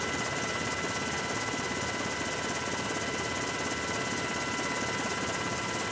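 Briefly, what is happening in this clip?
Helicopter in flight: a steady, dense rotor and engine noise with several high, steady whining tones on top.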